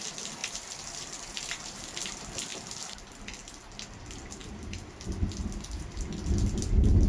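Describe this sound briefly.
Thunderstorm.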